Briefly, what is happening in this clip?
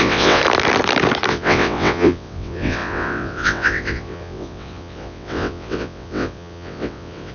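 Someone biting into and chewing Takis rolled tortilla chips.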